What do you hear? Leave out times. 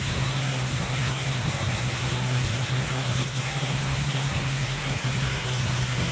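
Heavy rain pouring down steadily, a dense even hiss, with a steady low hum underneath from a running motor.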